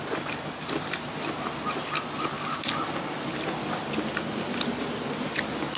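Close-miked eating: biting and chewing with small scattered clicks, a sharp click about two and a half seconds in and two more close together near the end.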